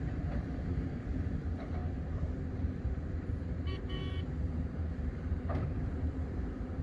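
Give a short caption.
Diesel engines of Hitachi Zaxis 470H excavators and dump trucks running steadily under load.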